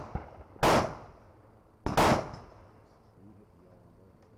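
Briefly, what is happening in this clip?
Rifle being fired in single shots.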